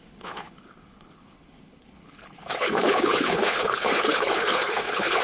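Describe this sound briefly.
Hands swishing and scrubbing in a basin of muddy water, washing a toy. A few faint clicks come first.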